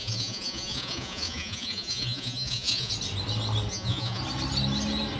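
Many small caged birds chirping continuously over one another, over a low steady hum.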